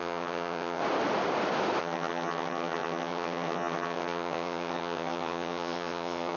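Steady rushing of flowing water, an even noise with no separate events.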